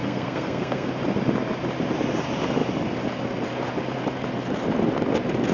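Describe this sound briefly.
Motorbike engine running steadily while riding, with wind buffeting the action camera's microphone in gusts.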